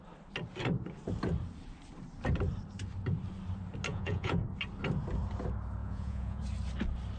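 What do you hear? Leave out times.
Pipe wrench clinking and knocking against the steel parts of a hydraulic cylinder rod as it is set and turned, in short separate strikes.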